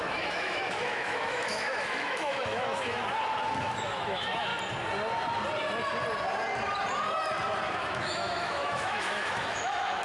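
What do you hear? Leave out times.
Basketball game in a large gym: a ball bouncing on the hardwood court amid continuous, unintelligible chatter and shouts from players and spectators.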